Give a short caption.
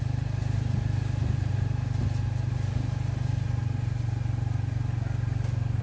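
An engine running at a steady speed, a low even hum that cuts in suddenly a moment in.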